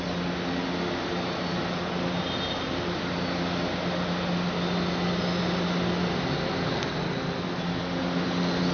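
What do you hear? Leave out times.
São Paulo Metro trains in the station: a steady electric hum with several held low tones over running noise, and wheels squealing.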